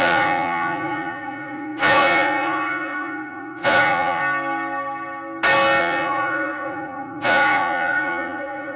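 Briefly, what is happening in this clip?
Large swinging church bell tuned to C♯3, the biggest of a ring of nine, rung 'a distesa' with a falling clapper.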